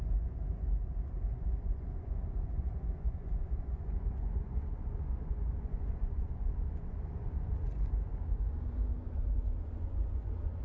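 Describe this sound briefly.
Inside the cabin of a Mitsubishi Pajero 3.5 V6 GDI driving on Goodyear Wrangler AT/SA+ all-terrain tyres (265/70R16): steady low tyre-and-road rumble mixed with the engine running, and a few brief clicks. The owner calls the tyre noise very quiet for an all-terrain tyre.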